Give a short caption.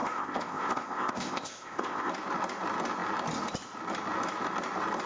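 1914 Economy Model D single-cylinder hit-and-miss engine running.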